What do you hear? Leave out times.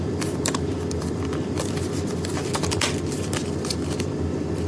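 Square of origami paper being folded and creased by hand: faint scattered crinkles and crisp ticks of paper.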